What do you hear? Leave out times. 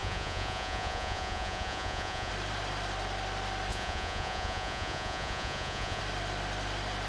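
Engines running steadily.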